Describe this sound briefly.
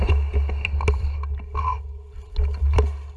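Mountain bike rolling down a rough, rocky, leaf-strewn dirt trail, heard through a GoPro Hero 4: a constant low rumble with frequent clicks and rattles from the bike over the ground.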